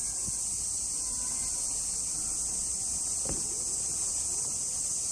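Steady high-pitched drone of a summer cicada chorus, with faint distant voices and a soft knock about three and a half seconds in.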